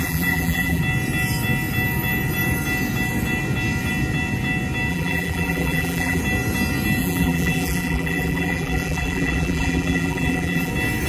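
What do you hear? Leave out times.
GO Transit bilevel passenger coaches rolling past at speed, their wheels clattering on the rails.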